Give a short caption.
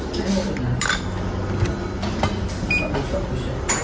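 A few light clicks and knocks from coffee brewing gear being handled.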